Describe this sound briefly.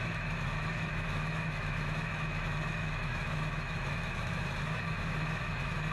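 Supercharged Pro Mod drag car engine idling steadily and loudly, heard from inside the cockpit.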